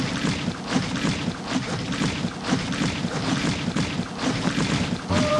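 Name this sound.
pouring liquid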